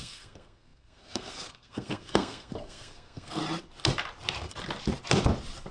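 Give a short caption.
A cardboard box being slit open and handled: packing tape cut with a knife, the cardboard flaps scraping, creaking and flapping, with many sharp irregular rustles and knocks.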